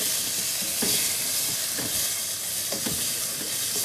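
Beef chunks sizzling as they fry in a nonstick pot, stirred with a wooden spatula that scrapes the pan about once a second.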